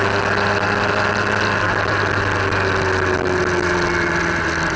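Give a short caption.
Vehicle engine running while under way, with steady road and wind noise.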